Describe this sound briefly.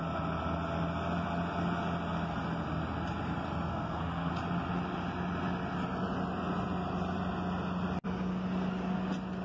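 John Deere farm tractor's diesel engine running steadily under load as it hauls a train of loaded sugarcane trailers along a dirt road.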